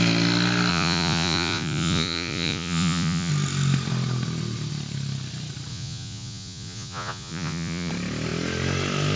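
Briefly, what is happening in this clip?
Engine of a small child's dirt bike.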